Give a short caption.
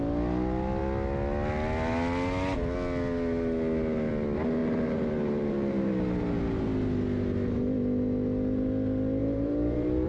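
KTM 890 Duke R's parallel-twin engine under way.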